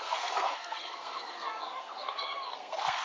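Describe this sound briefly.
A flock of birds calling over one another in many short squawking calls.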